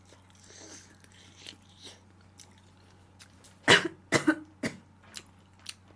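A woman chewing quietly on a mouthful of spicy braised pork ribs, then coughing three times in quick succession about halfway through, with a few smaller throat sounds after. She is coughing on the spicy sauce.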